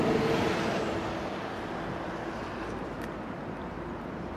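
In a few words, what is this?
traffic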